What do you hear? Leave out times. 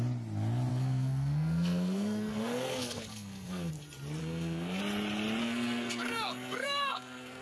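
Toyota Land Cruiser engine revving hard under load as it climbs a dirt hill. Its pitch rises, dips briefly.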